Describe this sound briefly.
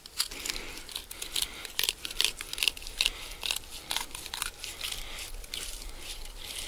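Fillet knife cutting a rainbow trout, a rapid run of crackling and rasping as the blade saws along the backbone and through the ribs.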